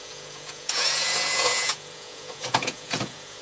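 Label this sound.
electric screwdriver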